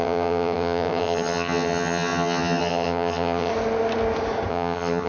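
Roll of pet-guard window screen being handled and unrolled across a wooden workbench: a dry rubbing and scraping, busiest in the middle, with a few light ticks, over a steady background hum.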